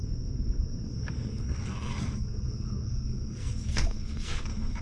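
Outdoor ambience: a low rumble with a steady high-pitched buzz above it and a few light clicks.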